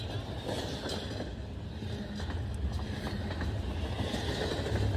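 Double-stack intermodal freight train passing close by: steel wheels running over the rails with a low rumble and a clatter of wheel clacks, growing slightly louder near the end.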